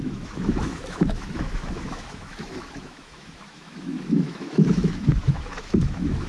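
Water splashing and churning around a kayak as it is paddled through moving river water, in irregular bursts. Wind buffets the microphone as a deep rumble from about four and a half seconds in.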